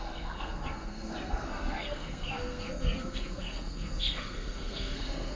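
Outdoor ambience of many small birds chirping, with quick falling chirps scattered throughout, over a low steady hum.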